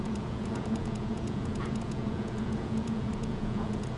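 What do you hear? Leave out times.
Steady background hum and noise, a constant low drone with one held tone, with faint scattered ticks over it.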